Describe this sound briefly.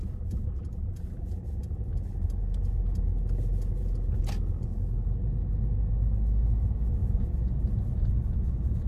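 Car driving along: a steady low rumble of engine and road noise.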